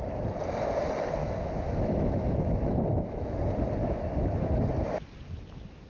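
Small river waves lapping and splashing over shoreline rocks, with wind buffeting the microphone. Near the end the sound drops abruptly to a quieter rush of wind.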